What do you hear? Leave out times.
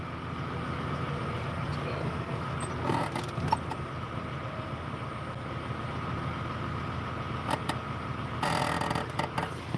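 Semi-truck diesel engine idling steadily.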